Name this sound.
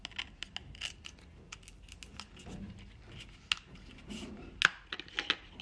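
ice dispenser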